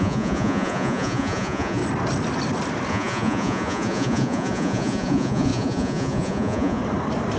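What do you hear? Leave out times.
Electric tram running along its track, heard from inside the car: a steady, loud rumble of steel wheels on the rails and the running gear, with a few short clicks and rattles.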